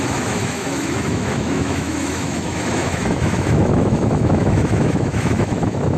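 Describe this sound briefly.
Wind rushing over the microphone with a steady hiss of water from a rain-soaked road, recorded from a moving car with the window open.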